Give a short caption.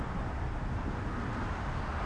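Steady road and traffic noise from a car driving on city roads, a dense rumble of engine and tyres.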